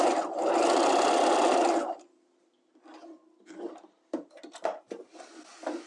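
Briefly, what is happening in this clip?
Sewing machine running steadily at speed, stay stitching a straight seam one inch in along the center back of a skirt panel.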